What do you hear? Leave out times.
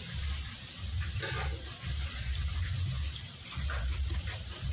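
Battered potato pieces (viazi karai) sizzling steadily in hot oil in a deep pot, over a low rumble. A wire skimmer clicks against the pot a few times as fried pieces are lifted out.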